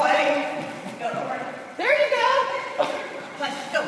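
Short called words from a person's voice with pauses between them, one call rising then falling in pitch about two seconds in.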